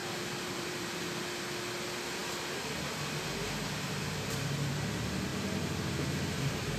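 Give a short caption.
Interior running noise of a LiAZ 6213.21 articulated city bus on the move: a steady drone with a whine whose pitch rises, falls and rises again as the drivetrain speeds up and shifts.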